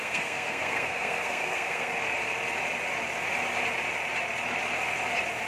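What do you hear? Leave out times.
Compact tractor's engine running steadily under load while it pulls a disc plough through dry paddy soil.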